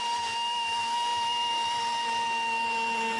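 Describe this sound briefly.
A handheld power grinder runs with a steady high-pitched whine, grinding metal away to make clearance for the timing belt on a Daihatsu three-cylinder engine part.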